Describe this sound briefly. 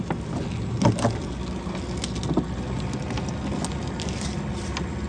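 Gill net being hauled by hand into a small boat: scattered knocks and splashes of net and water against the hull, over a steady engine hum.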